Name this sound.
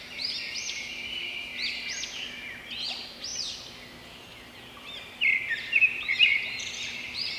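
bird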